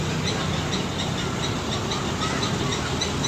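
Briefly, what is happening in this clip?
Outdoor ambience by a pond: a fast, evenly repeating high-pitched chirping, over a low steady rumble.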